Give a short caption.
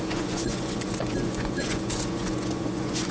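Soft scattered taps and a few light clinks as large marshmallows are set by hand into a metal baking pan of candied sweet potatoes.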